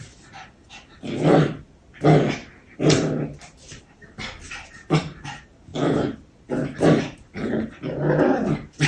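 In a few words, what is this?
dog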